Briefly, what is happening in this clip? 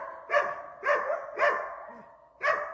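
Hunting dog bay-barking at wild boar, holding them at bay.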